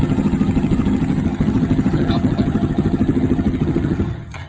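Suzuki DR-Z400SM's single-cylinder four-stroke engine, fed by a Keihin FCR41 carburettor set two turns out on the fuel-air screw, idling steadily with even, rapid firing pulses. The engine sound cuts off near the end.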